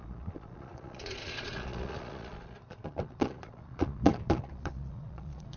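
A brief hiss about half a second in, then a run of irregular sharp knocks and clanks over a steady low hum.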